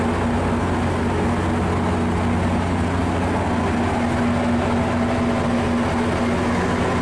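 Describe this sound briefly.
MARC commuter train's diesel locomotive engine running with a steady drone, over the even rumble of the train's wheels on the rails as it passes.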